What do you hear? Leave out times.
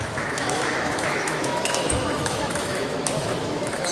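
Table tennis balls clicking irregularly off bats and tables at several tables playing at once, over indistinct chatter of voices.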